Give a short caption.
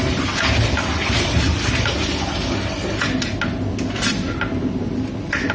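Kitchen knife slicing a green tomato on a plastic cutting board.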